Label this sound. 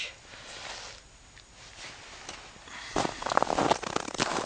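footsteps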